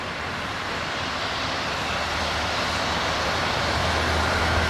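Boeing 757-200's twin jet engines running as the airliner rolls slowly into position on the runway. The steady jet noise grows louder throughout, with a low hum building from about halfway.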